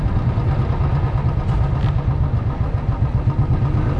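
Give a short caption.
Motorcycle engine running at low speed as the bike rolls along, heard from the rider's seat as a steady low pulsing note.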